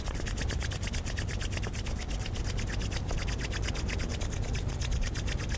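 Palms rubbed briskly together to warm the hands: a faint, fast, even back-and-forth rubbing of about eight strokes a second.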